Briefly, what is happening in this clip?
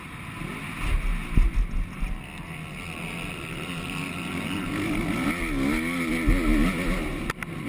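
Motocross bike engine heard from onboard, revving up and dropping back again and again as the rider opens and closes the throttle and shifts through the gears, with wind noise and a few sharp knocks from the bike hitting bumps or landing.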